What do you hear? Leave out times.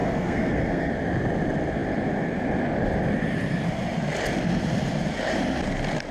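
Skateboard wheels rolling over rough asphalt: a steady, coarse rumble, with a few faint ticks.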